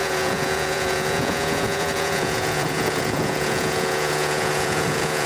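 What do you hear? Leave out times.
X-1 pocket bike's small two-stroke engine running steadily while riding.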